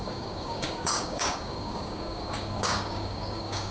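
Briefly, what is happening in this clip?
Golf clubs striking balls at a driving range, heard as about five sharp cracks with a short ringing tail at irregular intervals.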